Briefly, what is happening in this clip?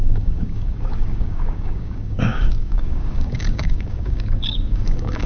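Steady low rumble of wind buffeting the microphone.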